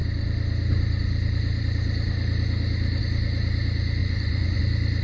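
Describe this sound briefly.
Boat engine running steadily, heard from on board: an even low hum with a faint steady whine above it.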